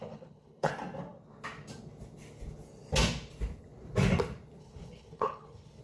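Kitchen cupboard and plastic food container being handled: a string of separate knocks and clunks, the loudest about three seconds in.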